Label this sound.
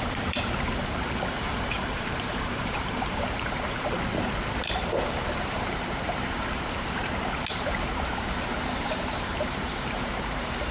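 stream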